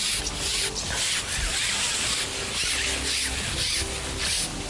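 Rhythmic rubbing swishes, two or three a second, as a carbon fishing pole is slid out hand over hand, with wind buffeting the microphone.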